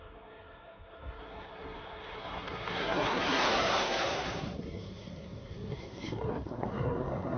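F-15E Strike Eagle twin jet engines at takeoff power as the jet climbs away past the microphone, the noise swelling to its loudest about three to four seconds in. Near five seconds it cuts abruptly to another Strike Eagle's jet engines on its takeoff roll, growing louder again toward the end.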